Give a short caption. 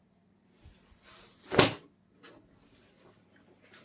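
Denim jeans handled on a tabletop.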